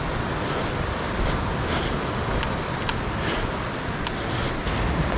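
Steady rushing of a river running over rocky rapids, with some wind on the microphone and a few faint clicks.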